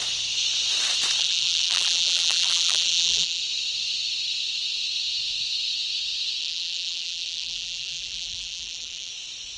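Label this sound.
insects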